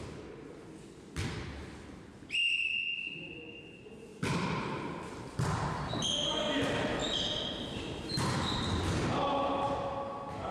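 Indoor volleyball rally: a whistle blast lasting nearly two seconds, then sharp hand-on-ball hits from the serve and pass echoing in a large gym hall, with players calling out over the play.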